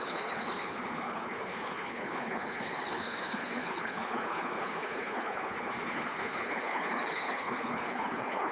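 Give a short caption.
Steady distant city background noise with no change as the airliner approaches.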